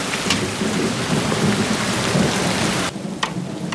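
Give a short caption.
Heavy rain pouring down in a thunderstorm, with rolls of thunder swelling up through the downpour.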